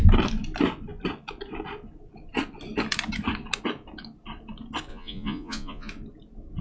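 Wrapper of a McVitie's Penguin chocolate biscuit bar crinkling as it is peeled open by hand: many small, irregular crackles and clicks, with a soft bump right at the start.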